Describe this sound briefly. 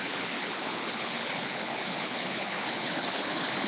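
Water rushing through the open concrete channels and outflows of trout raceways.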